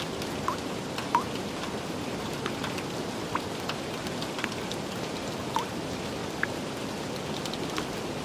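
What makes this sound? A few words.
rain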